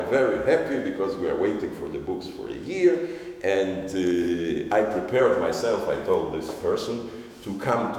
Synagoge, Dzierżoniów, Polen - story of John Koch
Rafael Blau tells the story of John Koch, an important figure in the revival of the synagogue
(Sony PCM D50)